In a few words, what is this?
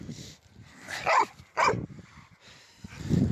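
dog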